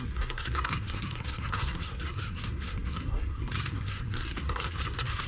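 Water lapping and splashing against a boat's hull in many small, irregular splashes, over a steady low rumble.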